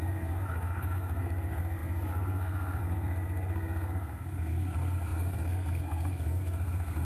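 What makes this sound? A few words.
dragster engine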